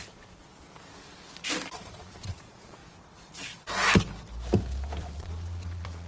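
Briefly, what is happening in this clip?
A small plastic shovel scraping and rustling through wood shavings and hay, scooping soiled bedding and rabbit droppings, in separate short strokes.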